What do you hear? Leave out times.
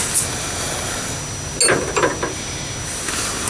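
A spark plug thread chaser being started by hand in a carbon-clogged plug hole in the cast-iron cylinder head of a Ford 300 inline-six.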